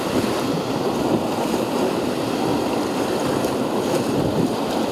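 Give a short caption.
Whitewater rapids rushing and churning around an inflatable raft, a steady loud noise of moving water with occasional splashes.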